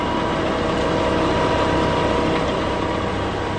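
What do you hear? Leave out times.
DAF XF 510's 12.9-litre six-cylinder diesel idling steadily.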